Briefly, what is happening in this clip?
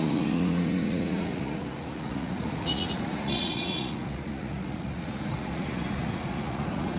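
Road traffic noise: vehicle engines running and passing, a steady hum.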